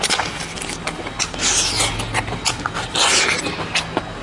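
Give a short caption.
Close-miked slurping and sucking as marrow is drawn out of a hollow braised bone held to the lips.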